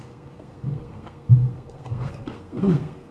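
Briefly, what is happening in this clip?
Close-miked mouth sounds of a person eating garlic noodles.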